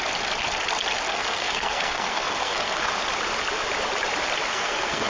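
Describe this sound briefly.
Garden fountain's water falling and splashing into its stone basin: a faint, steady hiss of water.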